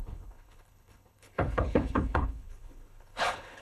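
Knocking on a door: a quick run of about five knocks about one and a half seconds in.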